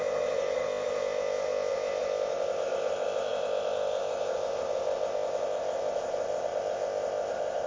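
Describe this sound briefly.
Klughen portable air compressor running with a steady, even motor hum.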